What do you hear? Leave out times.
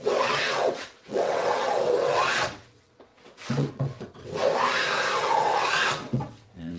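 Wooden hand plane shaving the edge of a pine board clamped on edge, in two long hissing strokes.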